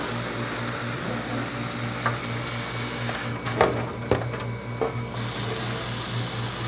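Hand trigger spray bottle spritzing diluted bactericide onto a split air conditioner's evaporator coil: a few short sprays, over a steady low hum.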